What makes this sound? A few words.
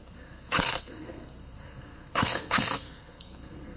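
airsoft gun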